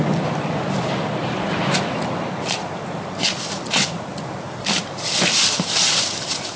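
Dry leaves and litter crackling and rustling under a Doberman as it tugs at the foam stuffing of a dumped couch and steps about. There are scattered sharp crackles, with a denser stretch of rustling about four and a half to five and a half seconds in.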